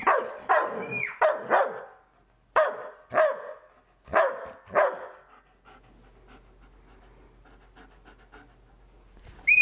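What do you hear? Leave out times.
German Shepherd barking in quick, excited runs.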